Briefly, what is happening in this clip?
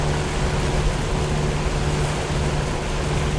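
Leopard 45 catamaran's diesel engines running steadily under way, a low hum with wind and water rushing past the hull.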